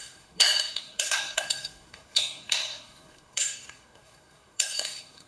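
Metal spoon stirring pecans in a ceramic mixing bowl: about six sharp clinks of spoon against bowl at irregular intervals, each ringing briefly, with a quieter gap shortly after the middle.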